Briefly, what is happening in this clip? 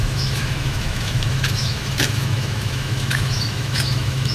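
Garbage truck's engine idling with a steady low hum, under scattered light clicks and brief high chirps.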